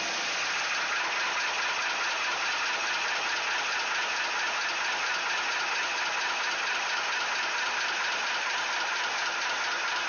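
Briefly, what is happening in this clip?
Praga S5T truck's air-cooled diesel engine running steadily at idle, with its cooling blower, heard close at the open engine bay while it warms up after a cold start.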